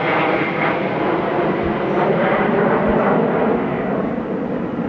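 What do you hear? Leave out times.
An airplane flying over.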